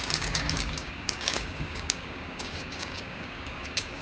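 Scattered light clicks and taps, thickest in the first couple of seconds, with two sharper clicks about four seconds in.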